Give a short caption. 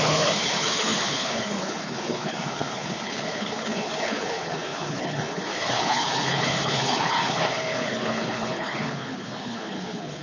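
Chainsaw carving wood, its engine revved up and down again and again so that the pitch keeps rising and falling.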